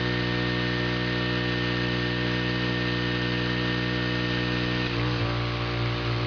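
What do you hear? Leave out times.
Pressure washer running steadily while siding is sprayed.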